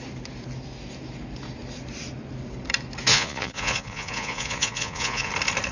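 Red plastic shopping cart loaded with bagged groceries rolling over a parking lot, rattling and clattering, with one loud knock about three seconds in. A steady low hum runs underneath through the first half.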